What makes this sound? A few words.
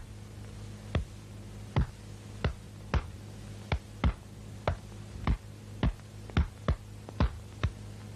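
sparring strikes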